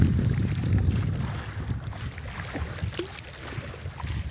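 Sea water splashing and sloshing around legs wading through shallow water, with wind rumbling on the microphone, strongest in the first second or two.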